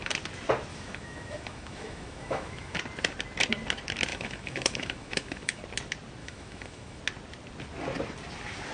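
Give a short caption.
Packet of crispy-frying flour rustling and crinkling as the flour is poured out into a ceramic bowl, with scattered light ticks and taps.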